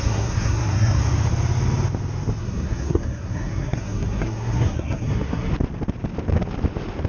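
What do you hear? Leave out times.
Motorcycle engine droning at cruising speed with wind buffeting the microphone.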